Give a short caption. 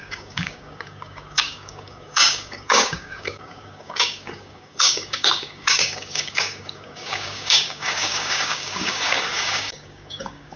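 Close-up mouth sounds of eating black soup by hand: irregular sharp wet lip smacks and finger-sucking clicks, with chewing.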